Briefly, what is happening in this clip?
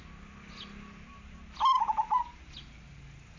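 Zebra dove (perkutut) cooing.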